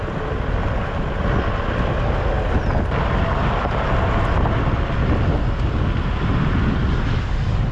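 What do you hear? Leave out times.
Wind rushing over the microphone of a Toyota Hilux pickup driving on a gravel track, with a steady low rumble from the truck and its tyres.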